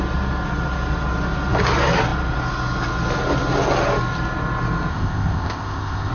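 Two short scraping rustles, about one and a half and three and a half seconds in, as a ficus ginseng's root ball and pot are set and shifted into a new pot of granular substrate, over a steady mechanical hum.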